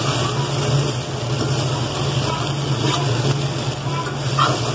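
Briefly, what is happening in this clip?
Diced potatoes sizzling steadily in oil in a pan over a low flame while a spatula stirs them.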